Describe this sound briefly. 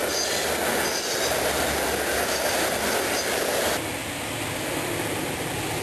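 Freight locomotive blowing its multi-note air horn in two long blasts, the chord sliding lower as the locomotive passes.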